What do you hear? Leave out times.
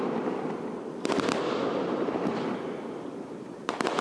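Aerial fireworks display: a dense, continuous barrage of shell bursts and crackling.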